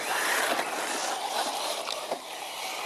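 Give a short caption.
Radio-controlled car driving on a dirt track, its motor whining up and down in pitch as the throttle changes.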